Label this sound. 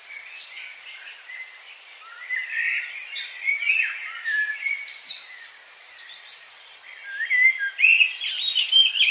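birds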